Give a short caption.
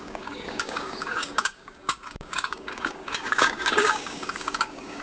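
Metal plumbing parts clinking, tapping and scraping in irregular clicks as hands work at pipe fittings, over a steady low hum.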